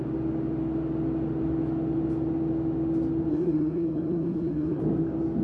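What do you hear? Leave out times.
Sanriku Railway 36-series diesel railcar heard from the front of the cab, its engine idling at a station stop.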